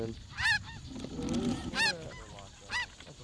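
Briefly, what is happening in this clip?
A flock of snow geese calling, with many short calls overlapping and coming thick and fast throughout, over a low steady rumble.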